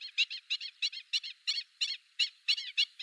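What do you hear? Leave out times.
Black-winged stilts calling.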